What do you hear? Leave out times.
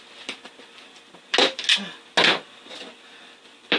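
Hand staple gun firing staples into the seat base to fasten a vinyl cover.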